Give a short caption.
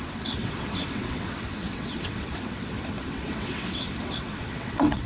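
Bell peppers being handled.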